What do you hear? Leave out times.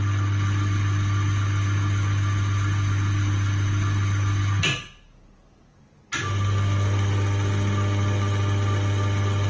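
Electric geared motor of a mixing-machine drive, fed by an inverter, spinning the shaft in an automatic cleaning cycle with a steady hum and high steady tones.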